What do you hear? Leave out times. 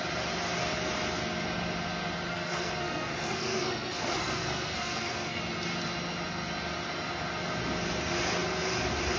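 Woodworking machinery running steadily, starting with a four-side sanding machine feeding wooden strips past its sanding rollers.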